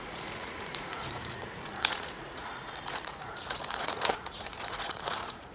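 Thin clear plastic bag crinkling as a small plastic toy buckle is worked out of it by hand. The rustling runs on throughout, with a few sharper crackles.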